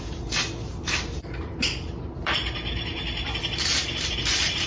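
Hand spice grinder grinding seasoning over a pan, a steady dry crunching rasp from about halfway in. It follows a few short scrapes and taps.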